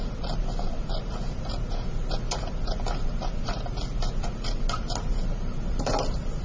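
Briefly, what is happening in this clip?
Scissors cutting a sheet of paper in half: a run of small, irregular snips.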